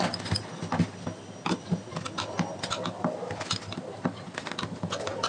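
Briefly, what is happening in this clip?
Irregular clicks, taps and small rattles of a JBL Flip speaker's plastic frame, grille cover and housing being handled and pressed together during reassembly.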